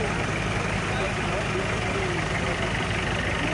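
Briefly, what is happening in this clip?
Off-road jeep engines running steadily in the mud, with people's voices calling out over them.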